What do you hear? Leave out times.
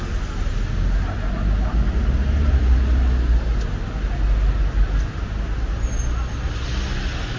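City street traffic: motor vehicles running past close by.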